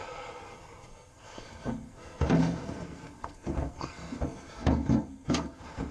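Irregular knocks and clunks as a Honda XL Varadero 125 motorcycle's fuel tank is worked loose and shifted on the frame. The loudest knocks come about two seconds in and again about four and a half seconds in.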